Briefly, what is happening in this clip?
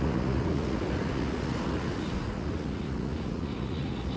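Wind buffeting the microphone in a loud, steady low rumble, over the wash of breaking surf.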